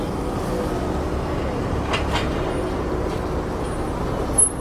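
Steady road traffic noise from a busy street, with two faint clicks a little over two seconds in and a couple of short, loud, sharp sounds near the end.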